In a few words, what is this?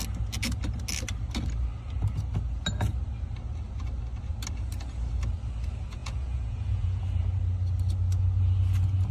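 ratchet wrench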